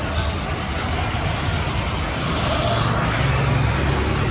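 Road traffic: a low motor-vehicle rumble from a passing vehicle, swelling about three seconds in.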